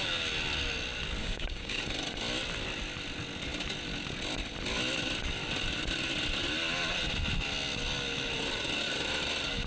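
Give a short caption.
Off-road motorcycle engine revving up and down continuously as the throttle is worked, with a dozen or so sharp knocks and clatters scattered through it.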